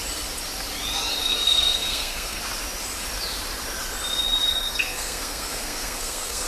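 Forest ambience with birds calling: scattered short, high, falling chirps and two long thin whistles about one and four seconds in, over a steady low rumble.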